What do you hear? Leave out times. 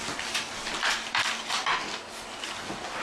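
Dogs tearing wrapping paper off a present and crinkling the plastic packaging of a chew treat: irregular rips and rustles.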